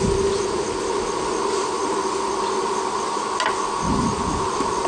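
Steady drone of insects, with a single sharp click about three and a half seconds in and low rumbling near the end.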